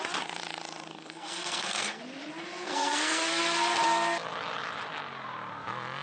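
Nissan Skyline GT-R R33's RB26DETT twin-turbo straight-six revving hard while drifting. The revs climb several times and are held highest and loudest from about three to four and a half seconds in, then drop away.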